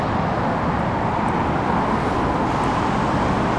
Whittier, Boulder, CO, USA - Intersection Sounds
14 February, 17:30